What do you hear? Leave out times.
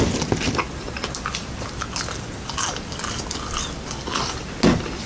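Close-miked eating sounds, quiet overall: a burger being bitten and chewed.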